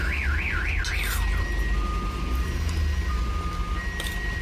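Vehicle alarm siren sounding: a fast warbling tone, about three wobbles a second, that stops about a second in and switches to a slow alternating high-low two-tone beep. A steady low rumble runs underneath.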